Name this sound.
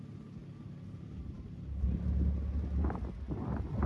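car engine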